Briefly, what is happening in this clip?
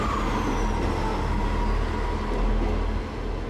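GWR diesel multiple unit pulling out and moving away: engine and transmission running, with a high whine that falls in pitch. The sound fades as the train recedes.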